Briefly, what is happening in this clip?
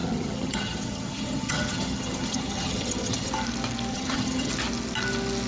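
Onions, tomatoes and diced leftover beef sizzling in oil in a nonstick frying pan over fairly high heat while a spatula stirs them, with a few sharp clicks of the spatula against the pan.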